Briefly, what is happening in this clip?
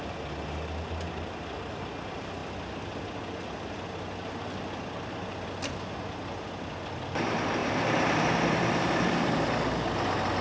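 Scania fire engine's diesel engine running as the appliance pulls out.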